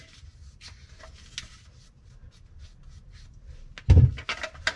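PVC drain pipe parts being handled and fitted: faint clicks and plastic rubbing, then a few louder dull knocks from about four seconds in as the pipe is moved and bumped.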